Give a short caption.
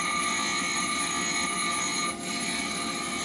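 Bench grinder running steadily while a steel blade blank for a woodturner's cutting tool is pressed against its wheel.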